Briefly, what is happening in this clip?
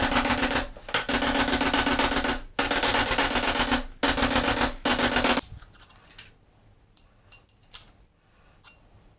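Hammer blows on a torch-heated steel part clamped in a bench vise: a fast, rattling run of taps in several bursts with short breaks, over the steady rush of a gas torch.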